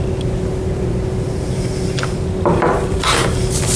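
Brief rubbing and rustling close to the microphone, a few short scrapes in the second half, over a steady faint room hum.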